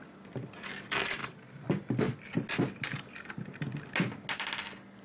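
A light metal chain clinking and jingling as it is handled and hooked on, in several short rattles, the loudest about half a second in and again about three and a half seconds in.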